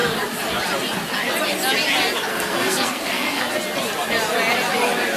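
Congregation chatting and greeting one another, many voices talking over each other at once.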